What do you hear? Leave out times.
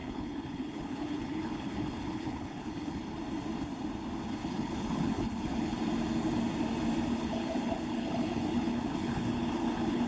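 Convair 580's Allison 501 turboprop engines running on the ground: a steady propeller drone under a high, steady turbine whine.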